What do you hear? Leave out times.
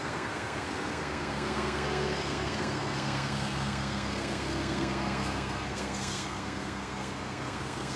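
Road traffic noise with a passing vehicle's engine hum.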